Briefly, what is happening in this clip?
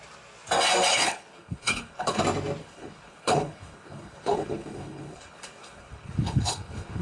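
White metal adjustable clothes rail being handled and fitted to its wall brackets: irregular clinks and knocks of the metal tube, with short scrapes and rubbing as the parts slide and seat.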